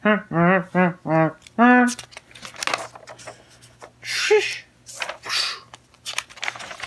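A voice making a quick run of short pitched syllables, then lined notebook paper being handled: pages rustling and shifting, with small clicks and two louder hissing rustles about four and a half and five and a half seconds in.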